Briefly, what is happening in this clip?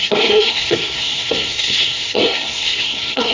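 Pork fat, garlic, shallots and ginger sizzling in hot oil in a wok as the pork fat renders.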